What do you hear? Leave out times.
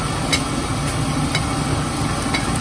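Kitchen sounds during cooking.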